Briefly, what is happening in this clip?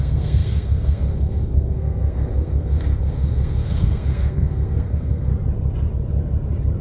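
Low, steady rumble of a large container ship's engines as it passes close by, with a fine, even pulsing. A few brief hissing swishes come over it.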